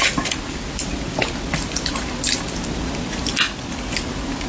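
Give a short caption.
Close-miked eating: chewing and biting, with cutlery clinking against a dish in irregular short bursts.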